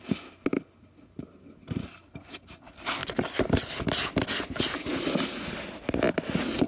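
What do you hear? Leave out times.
Cats scuffling and clawing inside a cardboard box: a run of scratches, scrapes and knocks on the cardboard.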